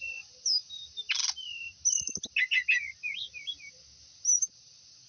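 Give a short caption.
Brown-chested jungle flycatcher singing in repeated bouts of quick rattling trills and short chirped phrases.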